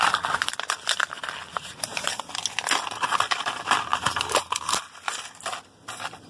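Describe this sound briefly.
Paper and plastic fuse packaging crinkling and crackling as it is crumpled and handled.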